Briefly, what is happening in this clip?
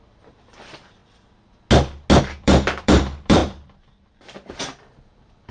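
Hammer blows on a leather hole punch driving through leather over a piece of metal.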